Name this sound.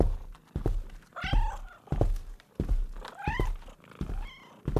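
cat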